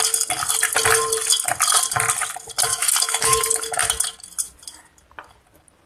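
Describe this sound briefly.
Ice cubes clattering and water sloshing in a stainless steel bowl as it is stirred with a wooden spatula, with a steady ringing note underneath.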